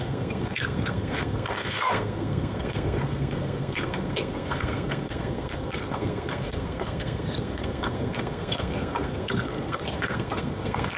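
Close-miked eating sounds of a person chewing ramen noodles and vegetables: soft, scattered wet clicks and small crunches. One louder burst of mouth noise comes about one and a half seconds in.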